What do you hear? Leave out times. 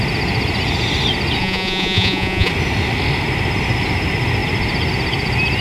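Insects trilling steadily in a rapid high buzz, with a few short bird calls scattered through, over a low steady rumble.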